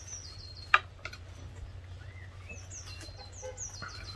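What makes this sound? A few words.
bird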